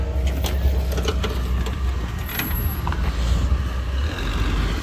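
Off-road 4x4's engine running low and steady, with a few short sharp clicks or knocks in the first three seconds.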